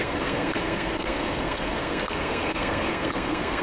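Close-miked chewing of a macaron: faint, soft mouth clicks at irregular intervals over a quiet room.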